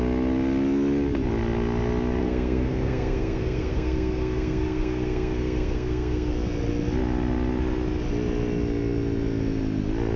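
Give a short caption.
Royal Enfield Himalayan 450's single-cylinder engine, through an aftermarket slip-on exhaust with a decat pipe, pulling hard while riding. Its pitch climbs and drops suddenly at each upshift.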